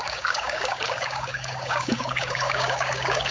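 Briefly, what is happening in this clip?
Shallow creek water trickling and burbling over gravel close to the microphone, a steady dense patter of small bubbling sounds.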